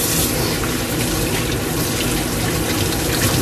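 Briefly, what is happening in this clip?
Kitchen tap running steadily into a stainless steel sink as dishes are rinsed by hand under the stream.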